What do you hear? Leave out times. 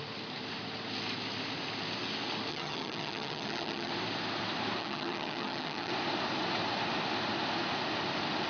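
Claas Lexion 480 combine harvester running under load while cutting sunflowers with its header.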